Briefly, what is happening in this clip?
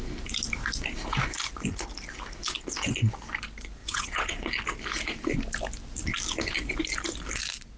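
Close-miked chewing and mouth sounds of a person eating ribbon pasta in meat sauce.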